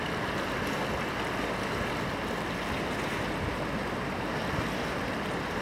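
Steady wash of ocean surf, with wind buffeting the microphone.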